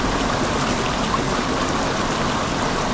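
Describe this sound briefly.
Steady rush of a flowing stream, an even water sound with no breaks.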